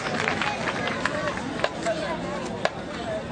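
Indistinct chatter of many spectators talking at once in a stadium's stands, with a couple of sharp clicks about two and three seconds in.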